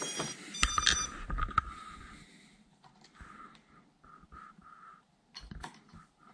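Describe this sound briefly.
Beta85X HD brushless whoop drone powering up as its battery is plugged in: the motors give short beeping startup tones, with clicks and knocks from handling the connector.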